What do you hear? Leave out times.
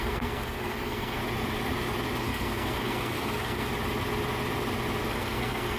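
Steady hum of a running film projector's motor and fan.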